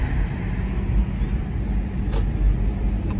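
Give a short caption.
Road noise heard from inside a moving car's cabin: a steady low rumble of engine and tyres on the pavement.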